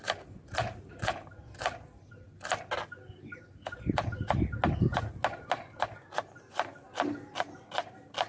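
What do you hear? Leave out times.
Knife slicing small onions on a plastic cutting board.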